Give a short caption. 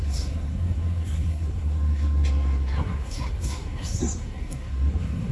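A Mercedes-Benz OH 1526 NG coach's diesel engine and road noise heard from inside the cabin while driving: a steady low rumble.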